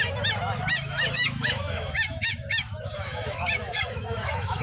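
Caged puppies yelping: a rapid run of short, high-pitched yelps, bunched in the first three seconds and thinning out after. A steady low rumble sits underneath.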